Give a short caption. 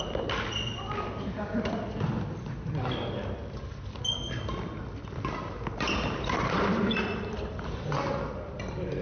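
Badminton play in a large sports hall: sharp smacks of rackets hitting the shuttlecock.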